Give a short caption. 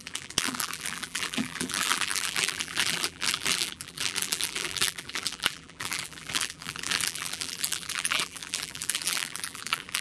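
Clear plastic zip bag crinkling and rustling as hands pull it open and draw a laptop power adapter and its cable out, in quick irregular crackles.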